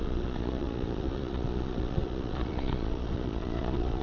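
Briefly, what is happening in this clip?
Steady low rumble of wind on the microphone, mixed with sea surf.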